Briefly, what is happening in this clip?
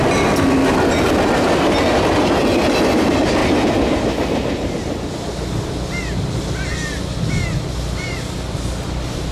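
Diesel work-train locomotive JPBX 503 passing with its cars.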